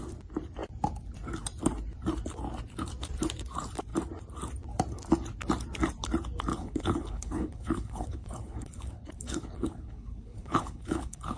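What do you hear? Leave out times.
Close-up biting and chewing of a chunk of chalk: steady crumbly crunching with many small mouth clicks, and a few louder crunches standing out.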